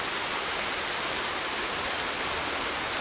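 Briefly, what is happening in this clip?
Steady rush of water churning in a concrete trout pool, an even hiss with no breaks.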